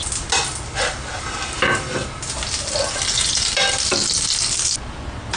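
A crepe frying in a pan with a soft, high sizzle, and a few sharp taps of a spatula against the pan. The sizzle stops suddenly near the end.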